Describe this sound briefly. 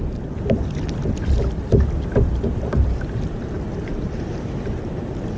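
Wind buffeting the microphone and water lapping against a sit-on-top kayak.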